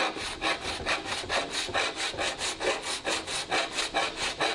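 Body file in its holder rasping across a car bonnet's sheet-metal panel in quick, even back-and-forth strokes, metal finishing the panel after flipper and dolly work.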